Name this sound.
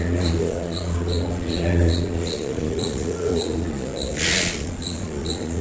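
cricket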